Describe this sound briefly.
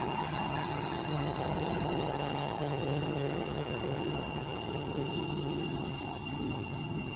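Low-floor articulated tram rolling along street track.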